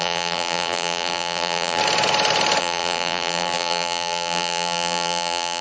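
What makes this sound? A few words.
mechanical clatter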